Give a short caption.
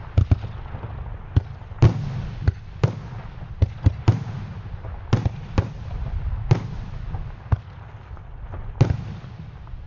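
Nico 'Tropical Island' 25-shot, 45 mm fireworks cake firing its shots one after another: a long, irregular string of sharp launch thumps and bangs from the bursting shells, with a low rumble between them.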